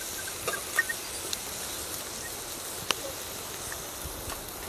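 Wood fire crackling in a Firebox camp stove: a few sharp pops over a steady faint hiss.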